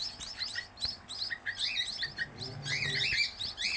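A group of young munias (emprit) chirping: many short, high chirps repeated rapidly and overlapping one another, with a few louder arching chirps near the end.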